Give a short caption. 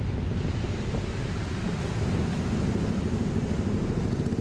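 Honda Forza 300 scooter running at cruising speed among a group of motorcycles, heard through a steady low rumble of wind on the action camera's microphone.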